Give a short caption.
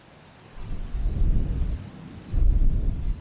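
Gusts of wind buffeting the microphone in irregular low rumbling bursts. Under them an insect chirps in a steady, evenly pulsing high tone, with a few faint sharp clicks.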